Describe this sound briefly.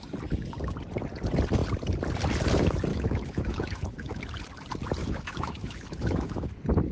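Dozens of mullet splashing and thrashing in shallow water as they mob a piece of bread, an irregular continuous splashing, with wind noise on the microphone.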